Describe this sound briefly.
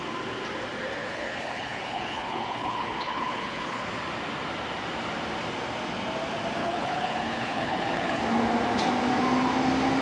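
JR Yamanote Line electric train pulling out of the station.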